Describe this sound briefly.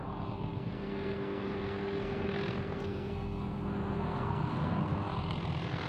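MD 500-series police helicopter flying low overhead.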